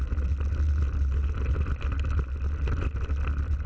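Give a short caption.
Steady, loud low rumble of wind and riding noise on an action camera carried on a mountain bike rolling along a rough dirt track.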